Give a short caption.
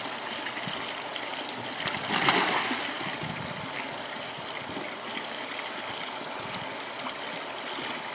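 Water splashing as a capsized kayaker tries to roll the kayak upright.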